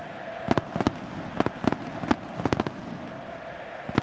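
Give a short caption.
Fireworks going off over a football stadium.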